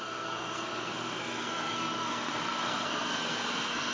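American Rotary AD30 rotary phase converter's idler, a three-phase motor, running at speed just after start-up, making three-phase power from a single-phase supply. It gives a steady hum with a thin high whine above it.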